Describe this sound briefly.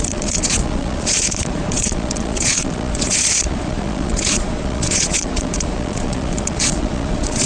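Chinese painting brush stroking and dabbing colour onto paper.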